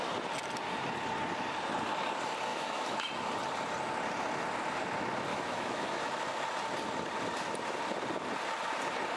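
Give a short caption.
Fire engine running steadily, a dense engine noise with a constant mid-pitched whine, and a few faint knocks over it.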